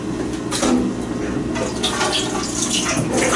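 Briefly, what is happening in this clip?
Water running, as when measuring out more water from a tap.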